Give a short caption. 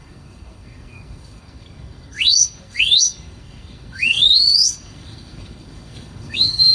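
Shepherd's sheepdog whistle commands to working border collies. Three short pips come first.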